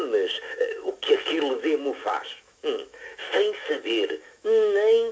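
Speech only: a voice talking in phrases with short pauses, with the sound of a radio broadcast.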